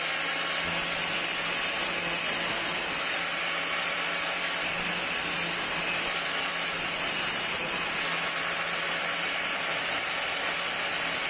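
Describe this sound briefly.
Angle grinder running steadily while a bent steel rod is ground against its disc, its motor whine mixed with a grinding hiss.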